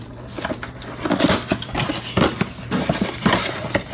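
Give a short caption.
Clear plastic shrink-wrap crinkling and tearing as it is stripped off a cardboard trading-card blaster box.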